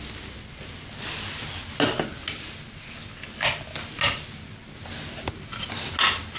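Wall light switch flicked off and on several times to check for power, giving sharp clicks in small groups, with the loudest click near the end.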